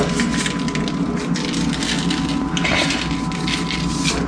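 Seasoning being shaken from a shaker bottle onto raw meat on a plastic cutting board: soft pattering and handling, with a few light taps.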